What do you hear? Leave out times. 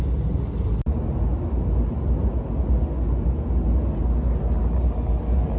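Steady low rumble of a KTM ETS electric train running, heard inside the passenger coach.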